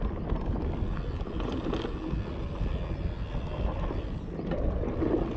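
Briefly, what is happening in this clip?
Mountain bike ridden down a dirt forest trail, heard from a camera on the handlebars: tyres rolling over dirt and roots, the bike rattling, with wind rumbling on the microphone.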